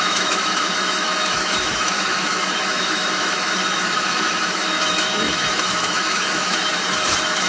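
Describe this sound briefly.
A kitchen appliance's electric motor running steadily with an even hum, with a few short knocks and the rustle of baking paper being laid in a metal baking tray.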